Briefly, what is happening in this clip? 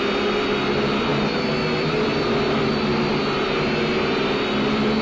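A small drone's electric motors and propellers whine loudly and steadily, with the pitch wavering slightly as the motors adjust speed to hold the drone in the air.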